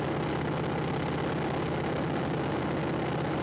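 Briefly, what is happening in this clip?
Racing motorcycle engine heard from on board, running at a steady note with rushing wind noise.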